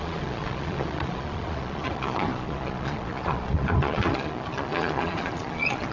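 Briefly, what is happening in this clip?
Goats chewing and crunching food close up: scattered crisp bites and clicks.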